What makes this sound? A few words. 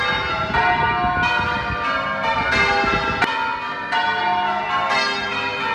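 church bell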